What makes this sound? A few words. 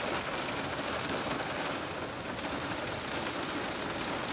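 rain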